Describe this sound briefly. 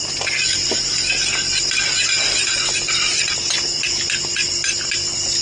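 Crickets chirring steadily.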